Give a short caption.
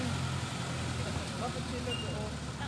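Jeepney's diesel engine running as it moves along the road.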